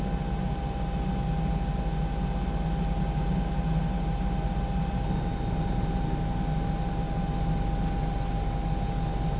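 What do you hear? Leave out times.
Steady drone of a helicopter's engine and rotors, with a constant high whine over a heavy low rumble, heard from aboard the aircraft.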